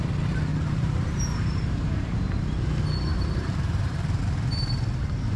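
Steady low rumble of motor traffic close by, with a few brief high chirps over it.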